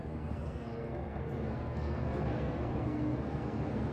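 Steady low mechanical rumble in the background, growing a little louder toward the end.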